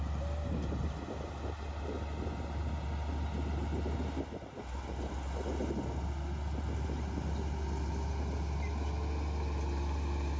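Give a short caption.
Komatsu D53A crawler bulldozer's diesel engine running steadily with a deep drone while it pushes soil.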